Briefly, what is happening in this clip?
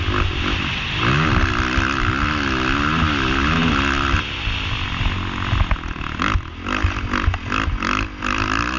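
Honda TRX450ER quad's single-cylinder four-stroke engine revving up and down over and over, with its pitch rising and falling and a few brief drops off the throttle. Sharp knocks and clatter run through it.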